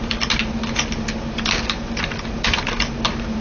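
Typing on a computer keyboard: a quick, irregular run of keystroke clicks over a faint steady hum.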